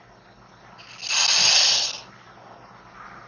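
A single breath, heard close to a microphone, lasting about a second and starting about half a second in; otherwise near silence.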